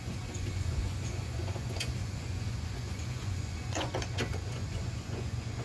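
Steady low rumble in the background with a few short, light clicks of small bolts and hardware being handled and threaded by hand.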